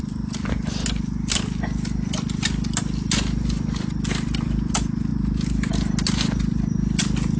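Dry bamboo stems and twigs snapping and crackling as a person pushes their hands into a bamboo clump: sharp clicks at roughly two a second, a few louder snaps among them, over a steady low hum.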